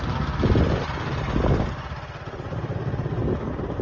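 Motorcycle running steadily while being ridden.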